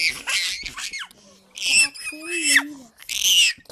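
Young children squealing and shrieking with laughter close to the microphone, in a string of loud high-pitched bursts with a lower voice between them.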